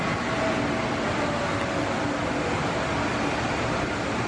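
Steady mechanical rumble of a spinning children's fairground ride in motion.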